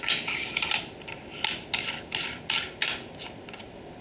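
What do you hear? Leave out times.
M42-to-Canon adapter ring being screwed onto the thread of a Helios 44-2 lens by hand.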